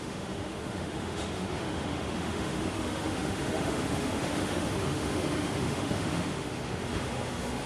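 Rotational moulding machine running with a steady mechanical rumble as it turns a hot steel water-tank mould, while water from a hose sprays onto the mould to cool it. A little louder in the middle.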